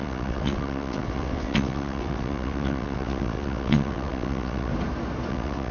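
Steady low outdoor background hum, like distant traffic or a running air-conditioning unit, with a few faint scattered clicks.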